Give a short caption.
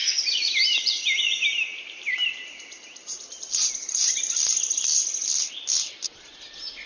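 Birds chirping and singing in quick, stepped, falling phrases.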